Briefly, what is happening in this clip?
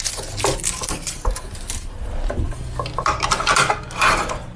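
Hand-handling of freshly stripped 14-2 NM electrical cable.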